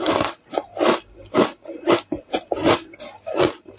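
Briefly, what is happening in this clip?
Ice being bitten and chewed.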